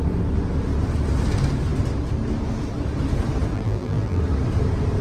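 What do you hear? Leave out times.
A bus in motion, heard from inside the passenger saloon: engine and drivetrain rumble with road noise, and a droning tone that comes and goes. Occasional knocks and rattles come from the body.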